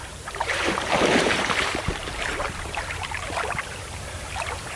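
Water splashing and swirling against the side of a boat, loudest about a second in, then lighter lapping.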